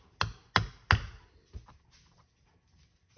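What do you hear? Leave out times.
Hammer striking a steel punch to drive pins out of a flintlock pistol's wooden stock.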